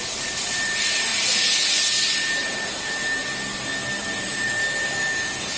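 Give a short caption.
Machine-shop noise of CNC vertical machining centres running: a steady hum under one steady high tone.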